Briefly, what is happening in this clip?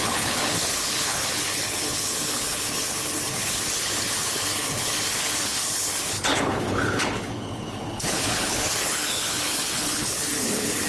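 YAG laser cutting machine cutting steel plate: a loud, steady hiss from the cutting head.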